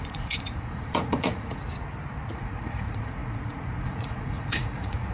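Wire cutters working at a car battery cable, trying to split it down the middle: a few sharp metal clicks and snips, the loudest near the end.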